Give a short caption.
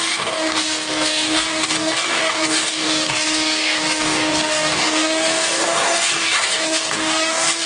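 A handheld electric power tool running continuously: a steady, high motor whine over a strong hiss, its pitch wavering slightly as it bears on the work.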